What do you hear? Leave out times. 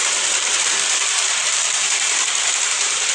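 N-gauge model electric trains running on plastic viaduct track: a continuous fine mechanical rattle of small wheels over the rails and motor bogies.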